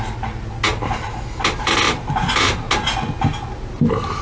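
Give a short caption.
Corrugated stainless steel flex supply lines being handled and bent at a water heater's top connections: irregular sharp metal clicks, clanks and short scrapes, over a steady low hum.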